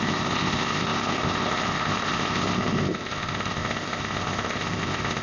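Pasquali 10.5 HP two-wheel tractor engine running steadily under load, driving a small stationary threshing machine through its PTO shaft. The sound is a little quieter from about halfway through.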